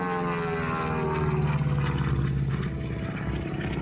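Twin nine-cylinder Pratt & Whitney R-985 radial engines of a Beechcraft Model 18 running in flight. The propeller drone falls in pitch over the first second and a half, then holds steady.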